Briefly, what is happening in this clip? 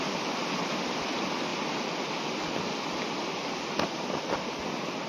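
Mountain stream rushing over rocks in a small waterfall, a steady rush of water that slowly grows fainter.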